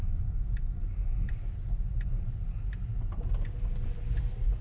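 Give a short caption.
Tesla Model S Plaid driving, with a steady low road and tyre rumble in the cabin.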